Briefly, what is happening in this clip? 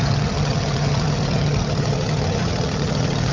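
1967 Ford 2000 tractor's three-cylinder engine idling steadily at an even speed.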